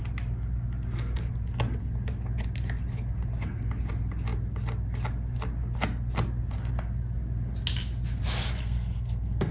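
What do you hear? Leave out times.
Scattered small clicks and scrapes of a precision screwdriver working the bottom-case screws of a laptop and of hands handling the case, a few louder knocks among them, over a steady low hum.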